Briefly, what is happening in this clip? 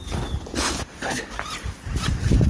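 Footsteps crunching through deep snow in an irregular walking rhythm.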